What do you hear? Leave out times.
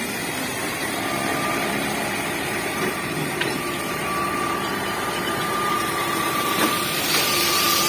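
Diesel engines of a concrete pump truck and a ready-mix mixer truck running steadily.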